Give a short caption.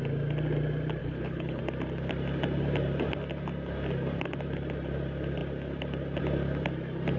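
Small motorcycle engine running while riding a rough, rocky dirt road, with frequent clattering knocks as the bike jolts over stones and potholes.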